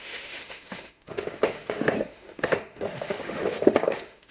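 Plastic wrapping crinkling and rustling as small packaged parts are handled and pulled from a box, in uneven spurts that grow louder after about a second.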